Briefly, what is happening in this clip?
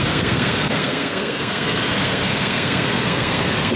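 Hurricane winds blowing through tall trees.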